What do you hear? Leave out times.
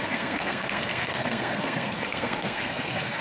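Pot of pork and vegetable broth simmering.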